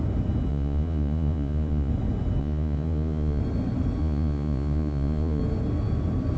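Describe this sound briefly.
Cabin noise of an Airbus A330-203 on approach, heard from a window seat beside its General Electric CF6-80E1 turbofan: a steady jet roar with a thin engine whine on top.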